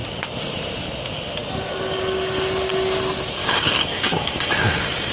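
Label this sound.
campfire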